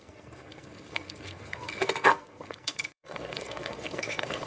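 Metal spoon clinking and scraping against a cooking pot as a mutton curry is stirred, over the steady bubbling of the curry boiling on a high flame. The sound drops out briefly about three seconds in, after which the boiling continues a little louder.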